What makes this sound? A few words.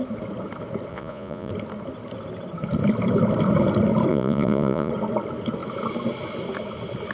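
scuba regulator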